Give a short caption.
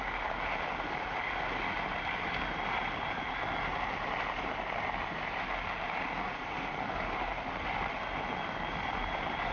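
Steady rolling noise of an electric mountain bike riding along a packed snow trail, with a faint, thin, steady whine above it.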